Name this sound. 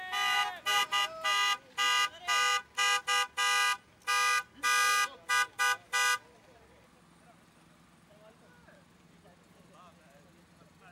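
car horn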